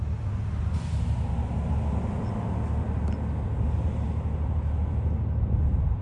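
Wind buffeting the microphone with a low, uneven rumble, and a short hiss about a second in.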